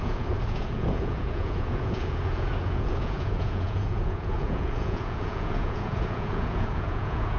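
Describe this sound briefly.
Steady rumbling noise of a bicycle ride: wind on the microphone and the ride itself, with motor traffic passing on the street alongside and swelling now and then.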